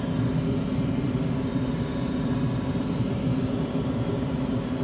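Gas furnace running: a steady mechanical hum with a constant low tone, unchanging throughout.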